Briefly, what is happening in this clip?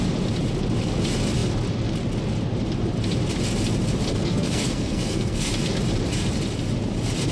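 Hurricane-force wind and driving rain of a Category 4 hurricane.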